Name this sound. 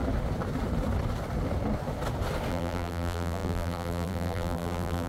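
skiing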